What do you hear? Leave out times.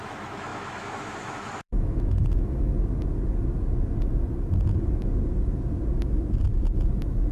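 Car dashcam audio.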